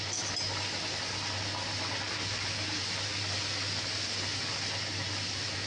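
Puris deep-frying in hot ghee in a kadai: a steady sizzle, with a couple of brief clicks about half a second in.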